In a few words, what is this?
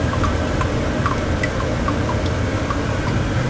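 dripping water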